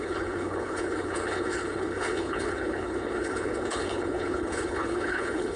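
Food frying in a pot of hot oil on the stove: a steady sizzle with small scattered pops, and a metal utensil clinking against the pot about three and a half seconds in.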